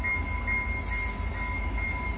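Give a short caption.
Diesel commuter train approaching the station.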